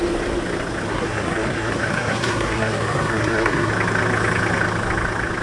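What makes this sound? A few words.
vehicle engine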